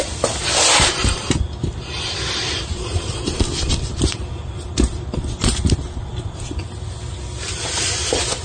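Scattered handling noises in a workshop: a few light knocks and clicks and some rubbing, as gloved hands and parts are moved about, with the sharpest click about five and a half seconds in.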